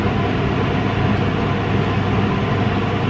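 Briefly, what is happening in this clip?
Steady background hum and hiss.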